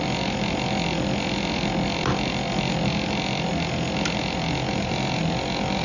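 Electric milk frother running through its hot-froth cycle, its spinning whisk and heater giving a faint, steady hum. One sharp click comes about two seconds in, and a fainter tick about two seconds later.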